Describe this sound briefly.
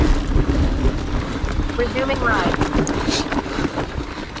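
Mountain bike riding noise picked up by a handlebar-mounted camera: tyres rolling over dirt and leaf litter, with small rattles and knocks over bumps and wind on the microphone.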